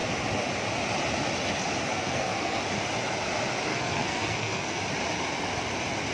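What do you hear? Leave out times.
Stream water rushing and splashing through narrow rock channels and over small cascades on flat stone ledges, a steady noise without pause.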